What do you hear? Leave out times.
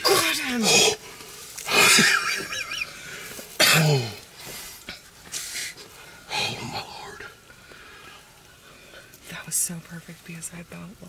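Hushed, breathy whispering in short bursts, with a few brief low voiced murmurs between quieter pauses.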